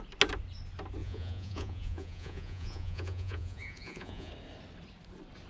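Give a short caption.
Screws being turned out by hand with a screwdriver from a Singer sewing machine's plastic casing: scattered small clicks and metallic taps, in short clusters.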